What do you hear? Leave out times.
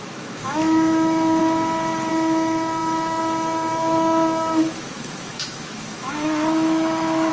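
A horn blown in long, steady held notes, each starting with a slight upward slide.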